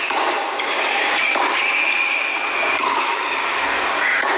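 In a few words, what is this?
tennis ball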